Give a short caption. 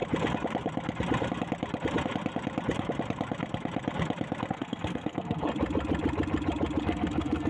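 Small boat engine running steadily at low speed, an even rapid beat with no change in pace.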